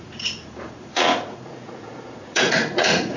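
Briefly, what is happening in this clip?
Irregular metallic clicks and clacks from hand tools and metal parts being handled.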